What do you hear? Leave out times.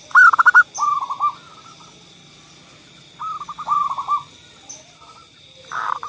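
Zebra doves cooing: phrases of rapid staccato notes repeated again and again.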